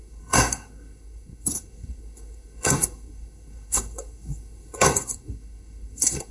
Sound effects > Objects / House appliances
OBJCont-Samsung Galaxy Smartphone, CU Can, Tin, Pick Up, Put Down Nicholas Judy TDC
A tin can picking up and putting down.
can, foley, tin